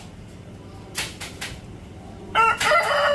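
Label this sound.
rooster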